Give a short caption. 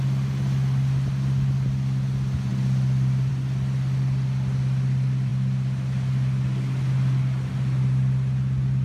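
Boat engine running steadily with a low drone.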